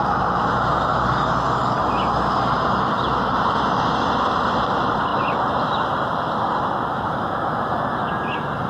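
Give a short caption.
Steady outdoor background hum over a spread-out industrial area, with faint short bird chirps scattered through it.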